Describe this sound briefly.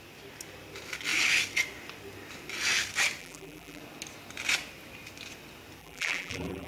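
Kitchen knife slicing a peeled ripe mango into small pieces by hand.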